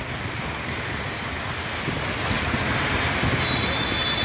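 Traffic on a rain-soaked road: a steady hiss of rain and tyres on wet tarmac with vehicles passing, slowly growing louder. A thin high tone comes in near the end.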